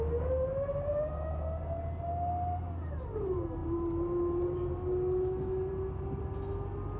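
Scania L94UB bus's ZF automatic gearbox whining loudly as the bus accelerates. The whine rises steadily in pitch, drops sharply at an upshift about three seconds in, then climbs slowly again over the engine's low rumble.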